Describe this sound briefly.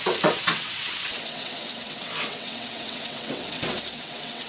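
Spice-rubbed chicken breasts frying in a hot skillet.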